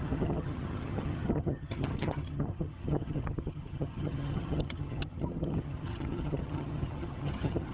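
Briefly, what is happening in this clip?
Bicycle ride on paved footpath: wind buffeting the handlebar-mounted microphone, with tyre and frame rumble and frequent rattling knocks over bumps and slab joints in the path.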